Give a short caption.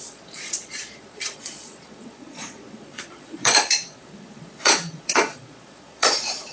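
Hard plastic card holders clicking and knocking against each other and the table as trading cards are handled, with soft card rustling between. A few scattered sharp clicks.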